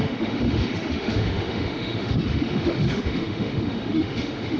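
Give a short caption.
JR 205 series electric commuter train (set 205-24F+25F, ex Nambu Line) rolling past along the platform: a steady rumble of wheels on rail with irregular clacks.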